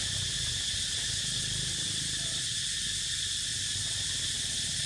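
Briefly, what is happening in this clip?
A chorus of cicadas calling, a loud, steady, high buzz that holds without a break, over a low rumble.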